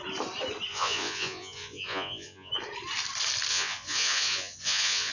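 Water thrown from a bucket onto a bicycle being washed: about four splashes in quick succession in the second half.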